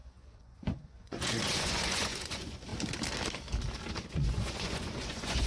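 Plastic wrapping on a new mattress crinkling and rustling as the bed is lifted on its gas struts, starting about one and a half seconds in, with a few dull knocks from the bed base. A single click comes just before.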